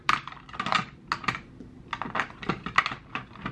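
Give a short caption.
Rapid clicking and tapping of small hard plastic makeup cases, lids and tools handled on a desk.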